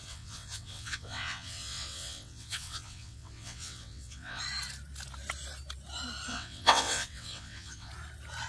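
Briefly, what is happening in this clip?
A knife cutting and scraping through roasted meat on a clay plate: scattered small clicks and scrapes of the blade.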